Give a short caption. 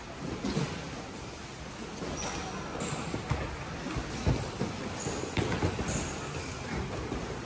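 Wrestlers drilling on foam mats in a large hall: irregular thuds of bodies and feet landing on the mats, a few short high squeaks, and a background murmur of voices.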